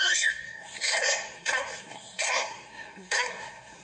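Baby laughing in about five short, high-pitched bursts, each a quick run of pulses.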